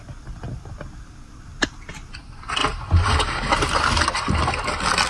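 Foil wrapper of a chocolate surprise egg crinkling and crackling as it is handled and torn off, starting about three seconds in and going on to the end. A few light plastic clicks and ticks come before it.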